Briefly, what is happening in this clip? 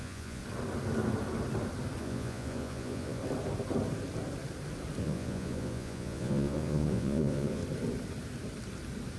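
Steady rain falling.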